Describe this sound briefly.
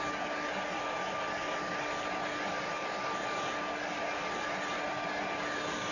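Handheld hair dryer running steadily: a constant motor whine over the rush of blown air.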